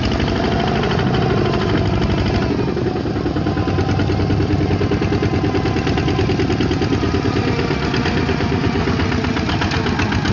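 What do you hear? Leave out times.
Two-wheel walking tractor's single-cylinder diesel engine running steadily with a fast, even chugging beat as the tractor is driven through the field.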